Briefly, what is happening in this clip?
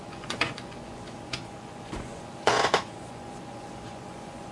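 Scattered sharp clicks and one short clatter from an oscilloscope probe and test leads being clipped onto the circuit board and handled. A faint steady tone runs underneath.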